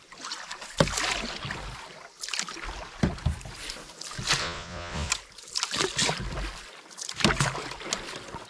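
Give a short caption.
Canoe paddle strokes in calm creek water.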